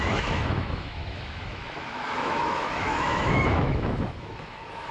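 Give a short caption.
Electric KTM Freeride dirt bike ridden at speed, heard from a helmet camera.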